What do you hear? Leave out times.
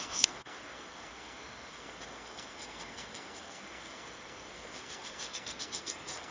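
Chrome sections of a telescopic monopod being pulled out: metal tube sliding against metal with rapid scraping clicks.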